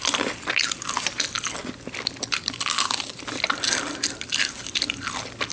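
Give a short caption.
Close-miked biting and chewing of crispy-coated fried chicken: rapid sharp crunches with wet chewing between them.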